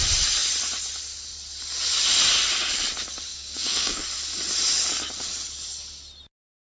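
Snake hissing: long breathy hisses that swell and ease several times, then cut off abruptly near the end.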